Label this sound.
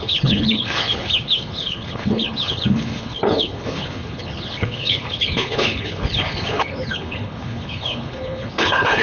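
chicken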